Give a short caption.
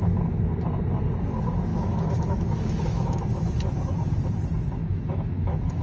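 Steady road and tyre rumble inside a 2019 Tesla Model 3 Long Range on the move, with short faint squeaks and creaks now and then from the upper control arm. The creaking is the sign of a worn upper control arm that is due for replacement.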